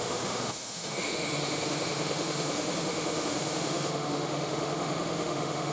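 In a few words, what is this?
spray gun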